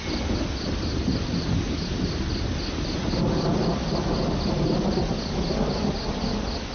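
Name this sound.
thunder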